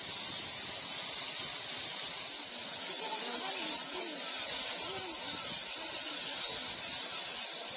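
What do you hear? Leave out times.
A huge roosting colony of Geoffroy's rousette fruit bats squeaking and chattering all at once: a steady, dense wash of high-pitched squeaks, with scattered lower chirps that rise and fall.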